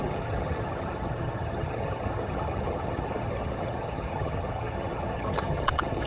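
Insects chirping in a fast, even pulsing rhythm over a steady rush of river water. Two sharp clicks about five and a half seconds in.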